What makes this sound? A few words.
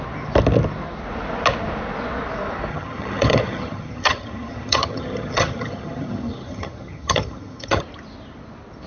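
pouring liquid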